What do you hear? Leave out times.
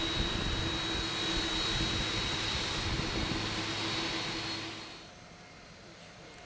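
Jet engines of a Boeing VC-25A (747) taxiing close by.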